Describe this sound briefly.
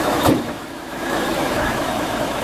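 Mercedes-Benz 4141 tipper truck's V6 diesel engine idling steadily, heard inside the cab.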